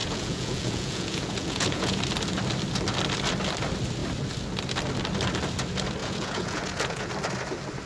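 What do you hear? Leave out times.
Heavy rain drumming on a car's roof and windshield, heard from inside the car as a steady dense patter over a constant low rumble.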